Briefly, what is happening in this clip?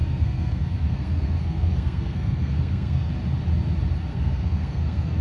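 Domestic cat purring steadily while being stroked on the head and chin: a continuous low rumble with no pauses.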